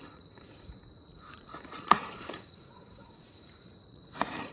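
A kitchen knife chopping a green bell pepper on a wooden cutting board: a few sharp knocks of the blade hitting the board, about two seconds apart.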